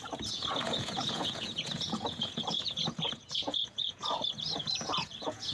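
A brood of aseel chicks peeping: many short, high chirps overlapping.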